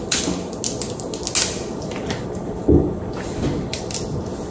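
Steamed blue crab shell being cracked and picked apart by hand: a few sharp cracks and snaps, with a dull thump about three seconds in.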